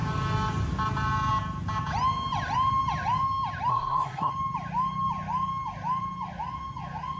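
Emergency-vehicle siren holding a tone, then switching about two seconds in to a fast yelp of about two rise-and-fall sweeps a second, over a low traffic rumble.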